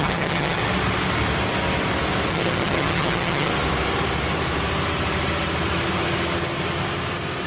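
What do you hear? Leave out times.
Volvo Penta TAMD74 EDC marine diesel engines running loud and steady under way, heard from the open engine-room hatch.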